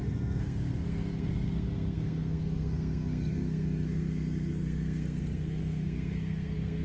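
Side-by-side UTV engines running in a steady low drone at a constant pitch.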